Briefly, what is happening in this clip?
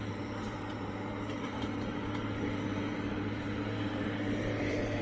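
Engine of a tracked drainage-tile plow running steadily while the machine pulls the plow boot through the soil, a constant drone that grows gradually louder.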